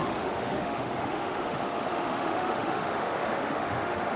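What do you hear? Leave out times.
Steady wash of sea surf with wind buffeting the microphone. A faint high whine of the RC car's small electric motor rises briefly a couple of times.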